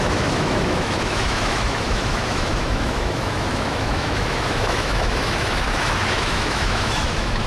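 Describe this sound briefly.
Steady rushing noise of wind and water, with a low rumble underneath and no distinct engine note.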